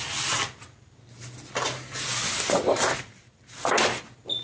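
Sheets of cardstock and scrapbook paper being slid across each other and flipped over, in soft swishes with short pauses and a sharper, louder flap about four seconds in.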